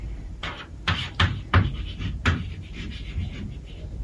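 About half a dozen short scratching strokes of a pen or marker drawing on a board, spaced irregularly, over a faint low steady hum.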